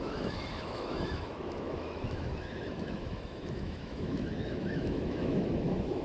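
Wind buffeting the microphone over the steady rumble of surf breaking on a sandy beach.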